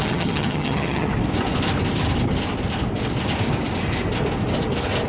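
The K 92 steam train running: a steady rumble with irregular clatter of wheels on the rails, heard from close behind the locomotive.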